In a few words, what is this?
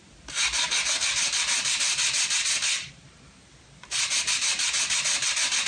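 sandpaper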